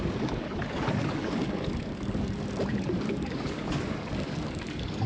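Steady outdoor wind and water noise.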